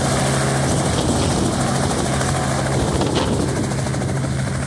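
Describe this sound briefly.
Robinson light helicopter running at takeoff power, a steady low rotor beat and engine hum as it lifts off, hovers and flies away low.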